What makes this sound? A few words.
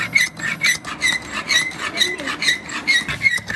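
air pump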